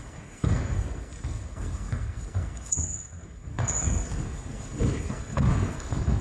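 A football being kicked and bouncing on a wooden gym floor: a series of sharp thuds about a second apart that echo around the large hall, with footsteps. Two brief high-pitched squeaks, about two and a half and three and a half seconds in, from the players' shoes on the floor.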